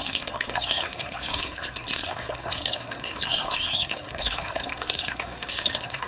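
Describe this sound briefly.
Water trickling and pouring steadily over the stone steps of a garden water feature, with frequent small splashes from house sparrows bathing and fluttering their wings in the shallow pools.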